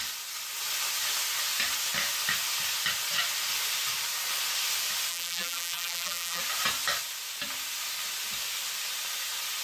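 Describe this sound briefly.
Minced meat sizzling steadily in hot olive oil in a frying pan.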